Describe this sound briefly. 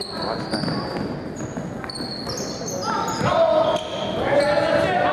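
Basketball game in a gym: a ball bouncing on the hardwood floor with short, high sneaker squeaks, under voices calling and shouting, echoing in the large hall.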